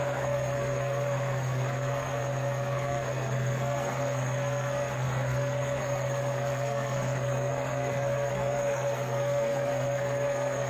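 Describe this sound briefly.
Engine lathe running, its boring tool cutting inside a copper-alloy ring: a steady motor hum with a constant whine.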